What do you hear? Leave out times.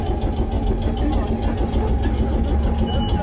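A vehicle idling: a steady mechanical hum with a quick, even pulse.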